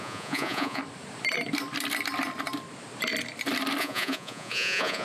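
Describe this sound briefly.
Ice cubes clattering and clinking as they are taken out of a stainless steel insulated jug and dropped into a tall drinking glass, a run of quick clicks and rattles with brief ringing from the glass.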